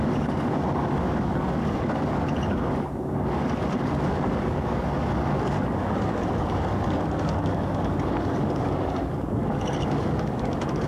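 Car driving on an open road heard from inside the cabin: steady engine, tyre and wind noise, dipping briefly twice.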